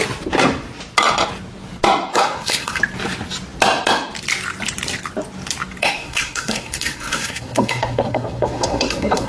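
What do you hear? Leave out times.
Kitchen handling sounds during cooking: repeated clinks and knocks of a pan, dishes and utensils.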